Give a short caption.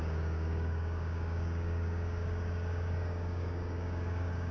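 A 1980s Ford bullnose pickup's engine, heard from inside the cab while the truck is driven at road speed. Its pitch creeps slowly upward for most of the stretch.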